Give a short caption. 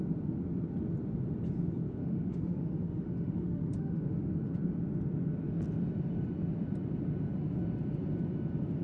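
Steady cabin drone of a Boeing 737-800 in descent: CFM56 engine and airflow noise, even and unchanging, with a faint steady high whine.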